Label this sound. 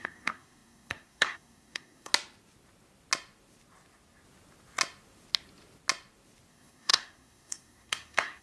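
nail tapping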